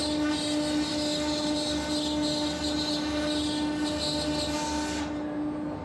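Double-head CNC wood router carving wooden door panels: a steady high whine over a rasping cutting noise. The rasping falls away about five seconds in, leaving the whine.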